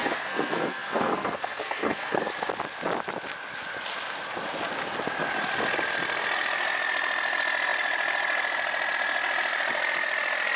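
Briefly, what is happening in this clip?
M35A2 army truck's turbocharged multifuel diesel engine running as the truck drives.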